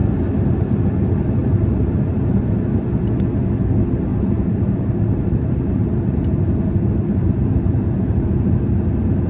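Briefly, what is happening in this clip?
Jet airliner cabin noise heard from a window seat: a steady rush of engine and airflow noise with a steady hum, unchanging throughout.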